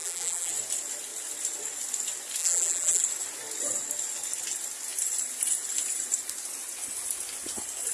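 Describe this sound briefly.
Rain falling steadily: a constant high hiss with scattered drip ticks.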